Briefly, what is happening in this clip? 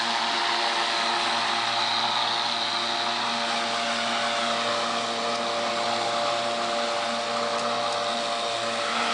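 Battery-powered electric lawnmower with a 48-volt DC permanent-magnet motor running while mowing grass: a steady motor hum with a rushing noise from the spinning blade over it.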